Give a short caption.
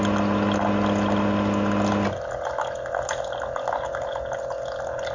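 Keurig K-Duo single-serve brewer dispensing coffee into a ceramic mug: the machine hums steadily while the stream splashes into the cup.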